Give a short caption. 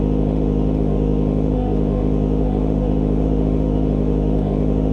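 Kawasaki Ninja ZX-25R's 249 cc inline-four idling steadily at about 2,000 rpm through an aftermarket Orion muffler, which is welded onto the stock catalytic section rather than being a full system. The engine is warm, at 83 degrees.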